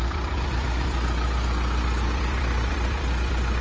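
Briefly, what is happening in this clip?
John Deere 310SJ backhoe's four-cylinder diesel engine running steadily as the machine is driven over gravel.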